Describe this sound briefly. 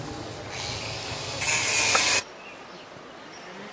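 Outdoor ambience with short, quick chirping bird calls and a few light clicks.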